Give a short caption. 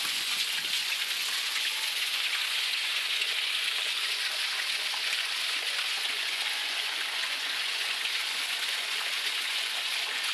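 Heavy rain pouring down on a flooded paved street and rooftops, a loud, steady, dense hiss of drops.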